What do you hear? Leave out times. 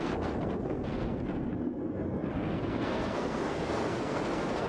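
Wind buffeting the microphone over the rumble of a Bolliger & Mabillard stand-up roller coaster train running at speed on its steel track. The rush of air swells and fades several times as the train swoops through the course.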